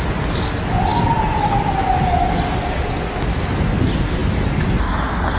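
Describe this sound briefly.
City street traffic rumble.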